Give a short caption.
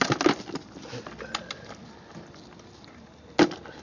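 Wire-mesh crayfish trap being emptied into a plastic bucket.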